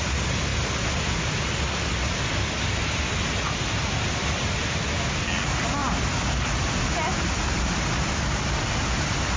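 Waterfall and the fast creek below it, a steady, even rush of falling and running water.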